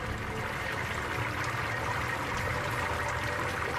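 Honey running from the outlet tap of a stainless-steel water-jacketed honey processor into a mesh sieve: a steady rushing, trickling hiss with no breaks.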